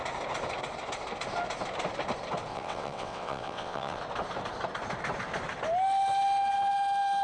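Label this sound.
steam train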